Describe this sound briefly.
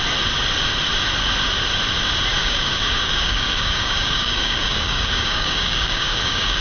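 Waterfall cascading into a canyon pool, a steady rushing hiss of falling water.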